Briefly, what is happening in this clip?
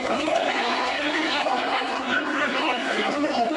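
Several people praying aloud at the same time, their voices overlapping into a continuous babble of speech.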